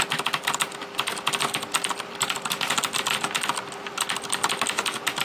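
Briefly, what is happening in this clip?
Fast, continuous typing on a Razer BlackWidow 2013 mechanical keyboard: rapid runs of key clacks broken by short pauses.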